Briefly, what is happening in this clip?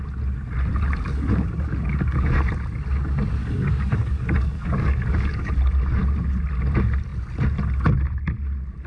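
Water splashing and sloshing around a surf kayak and its bow-mounted camera as it is paddled through surf, over a heavy low rumble of wind on the microphone.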